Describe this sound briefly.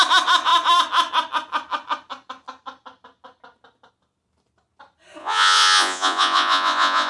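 A person laughing hard in two long fits of rapid, even ha-ha pulses, each starting loud and trailing off.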